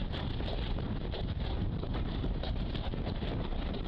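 Wind buffeting the microphone at an open window of a moving train, over a steady low rumble from the train running along the line.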